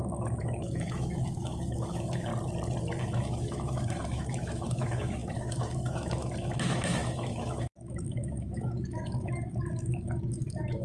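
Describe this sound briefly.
Crab curry simmering and bubbling in a pan over a steady low hum.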